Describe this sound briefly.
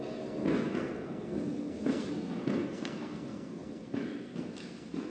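A string of irregular thumps and knocks, about eight of them with a short echo after each: performers' footsteps and wooden shepherd's staffs striking the stage floor.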